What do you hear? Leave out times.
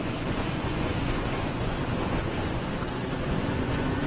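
Kawasaki Z900's inline-four engine with a performance exhaust running hard at highway speed, its pitch climbing slowly and stepping back down a few times, over steady wind rush.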